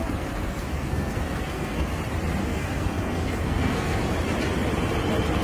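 City street traffic: a steady noise of cars and other vehicles running past.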